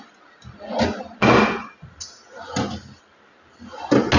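Modular kitchen cabinets being opened and shut: several sharp thuds with a short ring after each, the loudest near the end.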